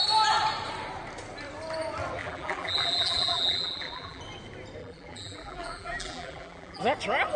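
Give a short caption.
Basketball game play on a hardwood gym floor: the ball bouncing, players shouting, and short high sneaker squeaks, all echoing in the large hall.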